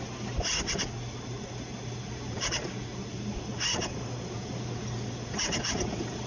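Steady low hum of an industrial sewing machine's motor running, with short high-pitched chirps or squeaks four times, two of them doubled.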